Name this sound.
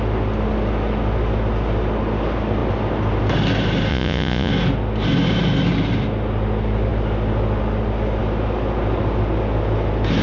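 power drill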